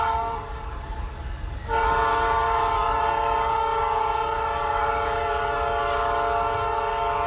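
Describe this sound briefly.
Diesel locomotive's air horn sounding a chord of several notes.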